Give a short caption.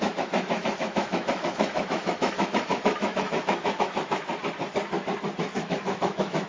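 Exhaust of a JNR Class C11 steam tank locomotive chuffing in a rapid, steady beat as it works its train of passenger coaches up a grade, the coaches rolling past.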